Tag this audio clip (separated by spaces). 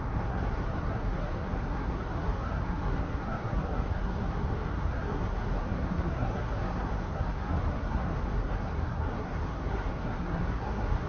car drive driving engine motor road van vehicle volkswagen wind